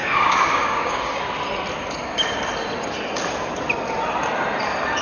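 Badminton hall sounds: sharp knocks of shuttlecocks struck with rackets on the courts and short squeaks of shoes on the court floor, with a brief louder high squeal or call about half a second in.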